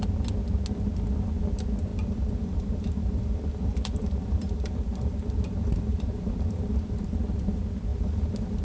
Sound effects > Natural elements and explosions
The fire in the oven. Recorded on the zoom H1n recorder